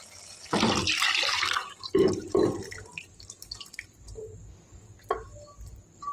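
Boiled kidney beans and their cooking water poured into a pan of masala: a splashing pour about half a second in, then a couple of heavier plops and scattered drips.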